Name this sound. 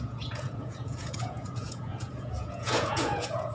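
pet animal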